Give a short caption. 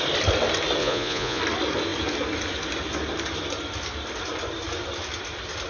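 Toy Christmas train running around its plastic track, a steady electric-motor whir and wheel clatter that grows louder as it passes close.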